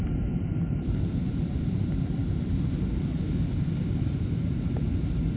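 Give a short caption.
Steady low rumble inside the cabin of a Boeing 737-800, from its CFM56-7B jet engines and the airflow, heard from a window seat over the wing on descent. A faint steady whine sits above the rumble.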